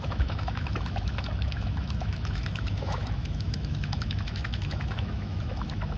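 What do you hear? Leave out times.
Shallow water washing over a shelly beach edge, with a fine, dense crackle of water among shells and sand over a steady low rumble.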